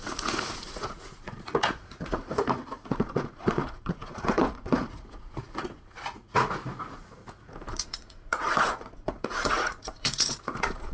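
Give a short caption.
Cellophane shrink-wrap being torn and crumpled off cardboard trading-card boxes by hand: irregular crinkling and crackling, with sharp clicks and taps as the boxes are handled.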